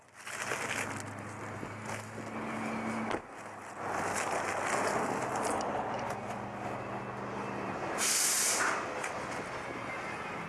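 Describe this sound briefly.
A motor vehicle's engine running steadily.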